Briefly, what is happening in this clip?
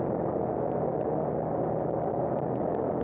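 Side-by-side UTV driving on a gravel road, heard from inside the cab: a steady engine drone under tyre and gravel noise.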